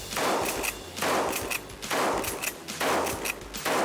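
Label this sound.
rifle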